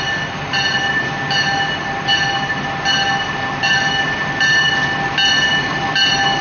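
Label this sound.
diesel locomotive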